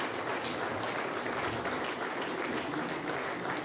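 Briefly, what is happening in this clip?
Long, steady applause from a large standing audience in a hall, a standing ovation after a speech.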